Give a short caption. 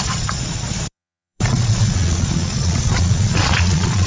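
Forest ambience dominated by insects droning steadily at one high pitch, with a low hum underneath and a few soft rustles and clicks.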